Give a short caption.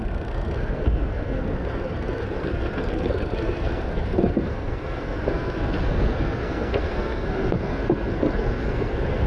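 Wind buffeting the microphone and water rushing along the hull of a small sailing yacht under way, with a few short knocks from gear or crew on deck.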